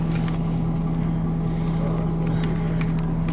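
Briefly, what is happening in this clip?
Tour coach's engine running, heard from inside the passenger cabin as the coach drives.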